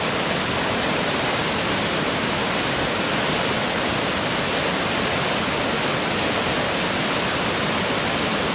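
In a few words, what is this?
waterfall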